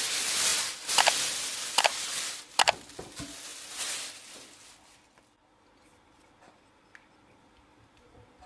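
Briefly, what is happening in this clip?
Marinade being made in a ceramic bowl: liquid added to red pepper powder and stirred with a silicone spatula, irregular scraping strokes and light clinks against the bowl.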